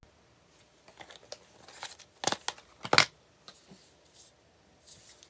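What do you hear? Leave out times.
Pet-care products in boxes and bottles being handled and set down on a table, with a run of sharp knocks and clicks over light rustling of packaging and cloth.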